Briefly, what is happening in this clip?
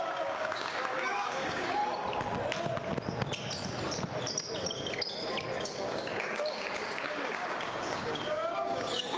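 A basketball being dribbled on a hardwood gym floor, with voices of players and spectators in a large gym.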